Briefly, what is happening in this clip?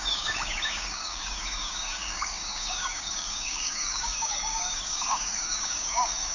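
Rainforest ambience: a steady high-pitched drone under many short, falling chirping animal calls.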